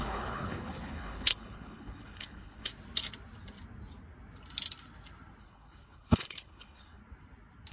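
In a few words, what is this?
wrench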